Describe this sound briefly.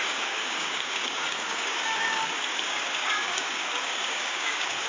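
Heavy rain falling steadily on banana leaves and dense tropical vegetation, an even, unbroken hiss.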